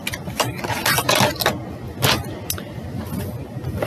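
Hands handling beauty products in plastic packaging. Several short, sharp clicks and crinkles come irregularly, the loudest about a second in and again a little past two seconds.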